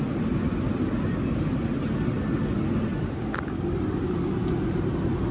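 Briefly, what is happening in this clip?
Airliner cabin noise in flight: a steady low rumble.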